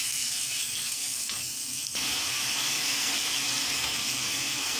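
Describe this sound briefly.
Garlic and minced pork sizzling in oil in a steel wok, stirred with a wooden spatula.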